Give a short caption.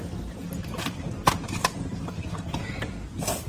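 Wet cloth being rubbed and scrubbed by hand on a soapy concrete floor, with water splashing and dripping in irregular bursts.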